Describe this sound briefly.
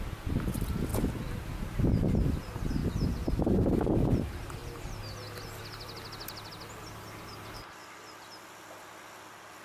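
Outdoor parkland ambience: small birds chirping.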